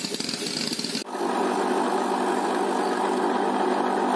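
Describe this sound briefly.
Compressed air hissing from an air-hose nozzle blown over a part.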